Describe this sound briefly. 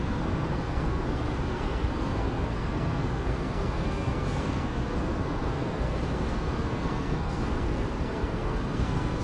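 Steady low rumbling background noise of a large airport terminal hall.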